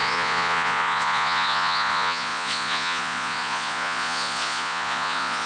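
Meat sizzling on a camping griddle pan over a gas burner, the hiss dropping away suddenly a little over one and a half seconds in. Small birds chirp throughout.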